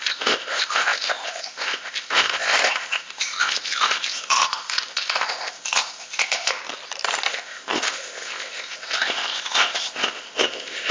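Sliced lotus root being bitten and chewed, in an irregular run of crisp crunches.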